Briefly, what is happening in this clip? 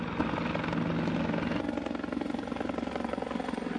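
Bell 412 twin-engine helicopter with a four-blade main rotor flying past overhead: steady rotor thudding and turbine noise.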